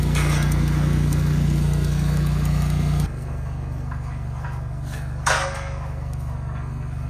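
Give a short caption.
An engine idling steadily throughout.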